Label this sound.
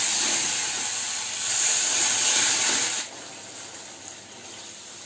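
sizzling pan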